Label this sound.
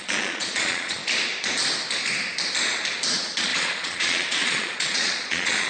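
tap shoes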